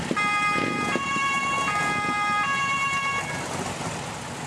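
German police car's two-tone siren (Martinshorn) sounding briefly: four tones alternating high and low, each about three-quarters of a second, starting about half a second in and stopping about three and a half seconds in. Vehicle engines run underneath.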